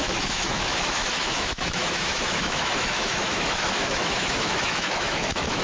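Fireworks going off at close range all together, a mishap: a loud, continuous hiss and crackle with a few sharp bangs, the loudest about one and a half seconds in.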